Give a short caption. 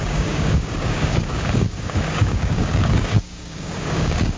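Strong wind buffeting the video camera's microphone in gusts.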